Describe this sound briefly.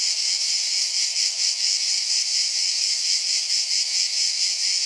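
Steady, high-pitched insect chirring: a dense, fast-pulsing buzz that does not change.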